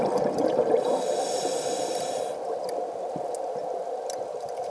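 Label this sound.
scuba regulator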